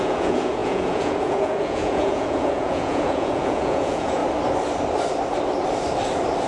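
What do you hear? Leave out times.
Metrowagonmash metro train on Budapest's M3 line running through the tunnel, heard from inside the passenger car: a loud, steady noise of the train in motion.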